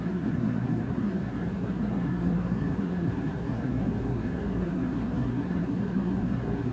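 Steady background hum and hiss with no distinct events: room tone under the recording.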